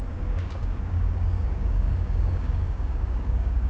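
Steady low rumble of background noise, with a couple of faint clicks about half a second in.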